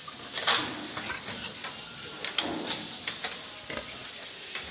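Pigs in a farrowing pen grunting now and then, with scattered sharp clicks and knocks over a steady high hiss.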